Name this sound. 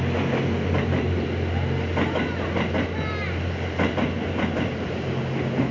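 train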